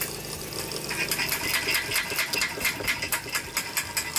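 Hydraulic drive head turning a steel helical pier shaft into the soil, powered by a steadily running hydraulic power unit. About half a second in, a fast, even clicking starts and keeps going over the hum.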